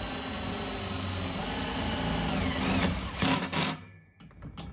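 DeWalt cordless drill running steadily as it drives a screw through a metal clip into the steel gate frame. It gives a short, louder burst a little after three seconds, then stops about a second before the end, followed by a few faint clicks.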